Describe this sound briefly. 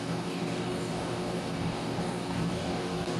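Rollback tow truck's engine idling steadily, a constant hum.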